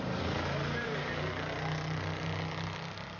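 Engines of several racing pickup trucks running hard as they pass close through the turn, loudest about half a second in and easing toward the end.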